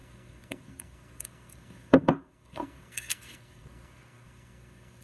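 Field-stripped Glock pistol parts handled on a wooden tabletop: a few light clicks, then a sharp knock about two seconds in as a part is put down, followed by a brief clatter of hard parts.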